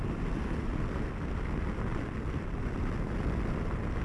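Steady wind rush over the microphone with road and engine noise beneath, from a KTM 890 Adventure R motorcycle being ridden at speed.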